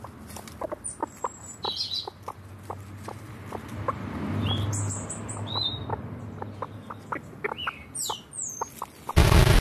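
Chickens scratching and dust bathing in dry dirt and leaf litter: a run of small scratches and ticks, with a few high bird chirps. Near the end comes a short, loud rushing burst as the hen flings dirt up with her wings.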